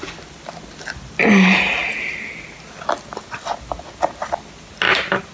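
Small sticky clicks and crackles from foam-covered hands handling a plastic glue bottle over a bowl of shaving-foam slime, with a longer hissing squelch about one and a half seconds in and one sharp click about five seconds in.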